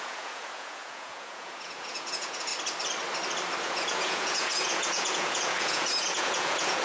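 Rapid high-pitched chirping of insects, rising in about one and a half seconds in over a steady outdoor background hiss.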